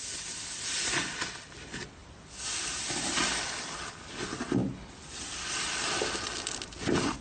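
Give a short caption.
Hands pressing and kneading slime.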